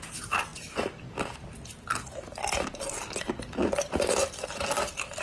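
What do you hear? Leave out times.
Hard, clear ice cubes being bitten and chewed, close to the mouth: a rapid, irregular series of sharp crunches, with a few brief lulls between bites.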